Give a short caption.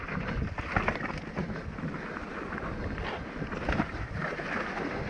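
Mountain bike riding down a rocky dirt trail: tyres crunching and rumbling over loose stones and the bike rattling.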